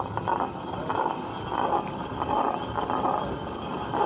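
Hand quern turned by hand, its upper millstone grinding grain against the lower stone: a steady grinding scrape that swells and eases in a regular rhythm, a little faster than once a second.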